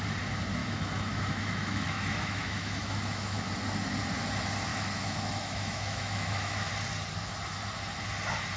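Distant John Deere S790 tracked combine harvester and the tractor beside it, running at a steady drone while harvesting wheat.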